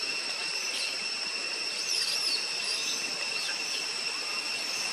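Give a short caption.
Steady high-pitched insect drone over a rough hiss.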